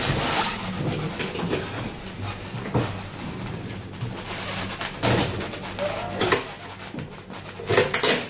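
Handling noises as a new front-load washing machine is unpacked: scattered knocks and rustles, with the loudest cluster near the end.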